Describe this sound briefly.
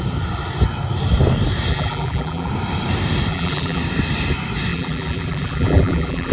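Jet engines of a Southwest Boeing 737 turning at low power while it taxis: a steady whine of several tones over a low rumble that swells now and then.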